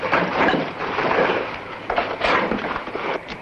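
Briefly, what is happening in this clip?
Clatter and knocking of things being handled.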